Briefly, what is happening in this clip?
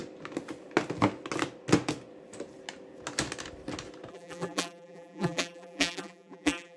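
Hard plastic clicks and knocks with rustling paper as seed packets are handled in a compartmented plastic organizer case and its lid is shut, over a steady hum.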